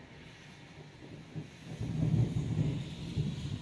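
Thunder rolling: a low rumble that swells about two seconds in and keeps rolling, over a steady hiss.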